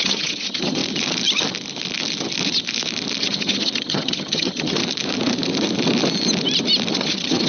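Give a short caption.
Runoff from a rain-swollen creek rushing through a breach in a sand berm into the surf, a steady rushing hiss.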